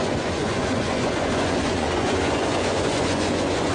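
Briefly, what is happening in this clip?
Freight train of open-top hopper cars rolling past at speed: a steady rumble of steel wheels on rail with clickety-clack over the rail joints.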